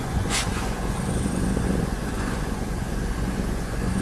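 Domestic cat purring close to the microphone as it dozes against a person: a low, steady, rhythmic rumble.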